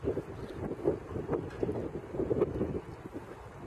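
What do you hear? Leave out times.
Wind buffeting the camera's microphone: an uneven, gusting rumble that rises and falls.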